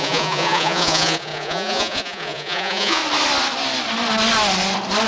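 Rally car engines revving hard, the pitch climbing and dropping again and again through gear changes, over tyre squeal on tarmac. The sound drops suddenly about a second in, then builds again.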